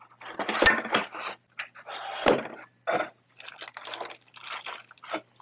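Handling noise of espresso maker parts in a cardboard box: rustling of packaging and plastic wrap, with two sharp knocks about one second and two and a half seconds in.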